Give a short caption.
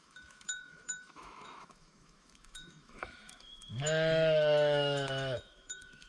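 Sheep bleating.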